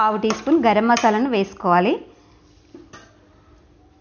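Metal spoon stirring a thick yogurt and spice mixture in a nonstick pan, with light scrapes and a few short clinks against the pan. A woman talks over the first half; the clinks stand out in the quieter second half.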